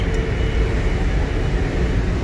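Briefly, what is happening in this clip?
Hyundai WIA VX-650/50 vertical machining center running, its table traversing along the X axis.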